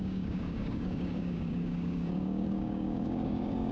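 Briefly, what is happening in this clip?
KTM 790 Adventure R's parallel-twin engine, fitted with an Arrow titanium slip-on and de-cat mid pipe, running at a steady cruise on a dirt track.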